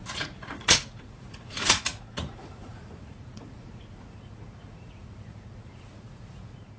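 Sharp metallic clicks and clacks of a Bergara B14R bolt-action .22 LR rifle being worked at the bench. The loudest is a single crack about half a second in, followed about a second later by a quick cluster of clacks. After that there is only a faint steady hum.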